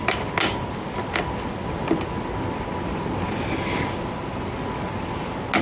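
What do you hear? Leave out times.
Scattered metallic clicks and taps of a bolt-on cover bracket and its bolts being fitted by hand.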